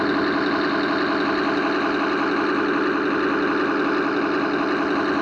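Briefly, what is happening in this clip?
Radio-controlled Tiger I tank model's onboard sound unit playing a simulated tank engine, running steadily. Its pitch steps up and down several times as the throttle changes.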